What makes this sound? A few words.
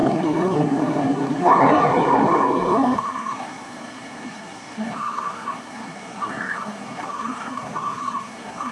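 cougar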